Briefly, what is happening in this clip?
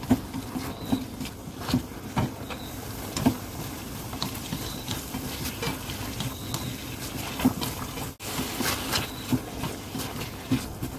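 Sweet potato stems sizzling in doenjang sauce in a stainless steel pan as they are stir-fried, tossed with wooden chopsticks and a spatula that click and scrape against the pan many times.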